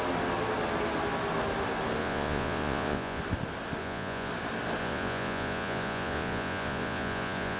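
H&B Denver Quadruplex mechanical siren winding down after a short blast, its tone falling steadily in pitch and fading into a steady rushing noise. A few short knocks about three and a half seconds in.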